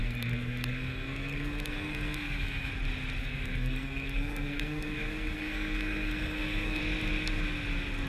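Arctic Cat snowmobile running along a groomed trail, its engine note rising and falling gently with the throttle over a steady hiss, with a few sharp ticks.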